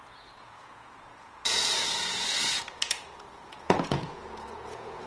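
Hands working a circular saw on a board: a rasping scrape lasting about a second, a few light clicks, then two sharp knocks near the end.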